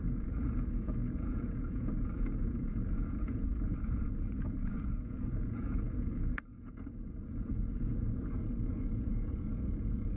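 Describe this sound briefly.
Wind and road rumble on a bicycle-mounted GoPro while riding, a dense steady low rumble.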